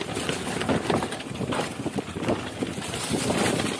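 Mountain bike riding down a dry dirt trail: tyres crunching over the dirt and the bike rattling with irregular knocks over bumps, with wind buffeting the microphone.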